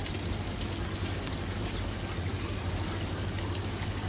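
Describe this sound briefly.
Decorative water fountains running: water trickling and splashing steadily, over a low steady hum.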